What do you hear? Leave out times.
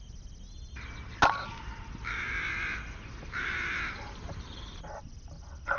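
Crows cawing from the trees in several separate runs of calls.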